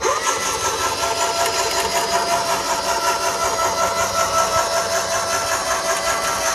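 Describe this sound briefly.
An engine running steadily at idle with a fast, even flutter.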